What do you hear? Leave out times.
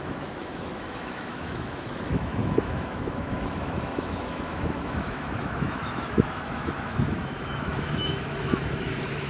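Wind buffeting the microphone in gusts, with a low rumble that swells several times over a steady engine drone from the ship and tugs.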